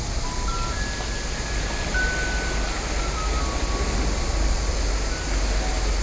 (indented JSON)
{
  "title": "貢寮區福連村, New Taipei City - Small village",
  "date": "2014-07-29 18:39:00",
  "description": "Small village, Sound of the waves, Traffic Sound",
  "latitude": "25.02",
  "longitude": "121.99",
  "altitude": "4",
  "timezone": "Asia/Taipei"
}